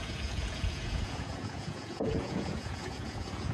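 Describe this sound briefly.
Liquid pouring and trickling, with a few sharp clinks of utensils and metal, over steady chirping of crickets.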